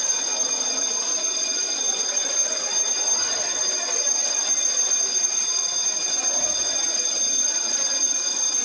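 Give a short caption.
Building alarm bell ringing continuously with a steady, high-pitched ring, the signal to evacuate, over the chatter of a crowd.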